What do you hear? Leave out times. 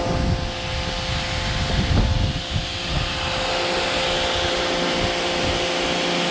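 Powerworks 1700 PSI electric pressure washer running steadily, its motor and pump giving a steady whine while the white 40-degree nozzle sprays a wide, misty fan of water with a hiss.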